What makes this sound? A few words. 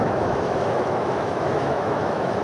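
jet aircraft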